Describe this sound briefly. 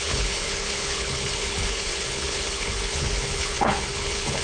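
Sous-vide T-bone steak searing in butter in a nonstick wok.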